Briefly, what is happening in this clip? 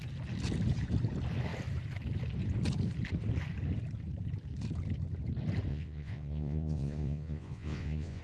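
Wind buffeting the microphone and water washing against the hull of a small wooden outrigger boat at sea, a steady low rumble, with scattered light knocks and clicks as the longline is hauled in over the side.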